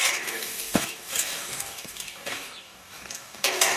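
A BMX bike hits the ground: one sharp impact about a second in, followed by a few faint clicks and rattles from the bike.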